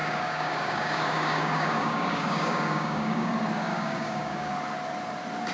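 Steady background hum with a broad hiss that swells slightly in the middle and then eases off; a faint steady tone runs through it.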